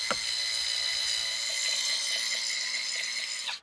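Cordless electric screwdriver running with a steady whine as it turns the BMW E36 convertible top's latch drive through its Allen socket in the windshield header, with one click shortly after the start. It stops suddenly just before the end.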